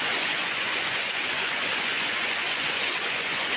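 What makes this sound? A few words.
cowbell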